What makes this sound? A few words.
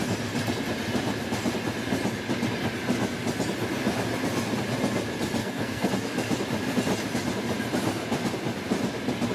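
freight train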